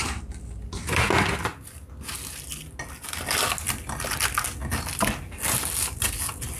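Plastic cling wrap crinkling and crackling as it is pulled from its box, cut with the slide cutter and pressed over a glass baking dish, with a sharper crackle a little under one and a half seconds in.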